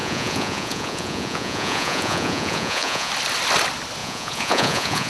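Wind buffeting the microphone over small waves lapping at the shore, with two brief knocks about two and a half and four and a half seconds in.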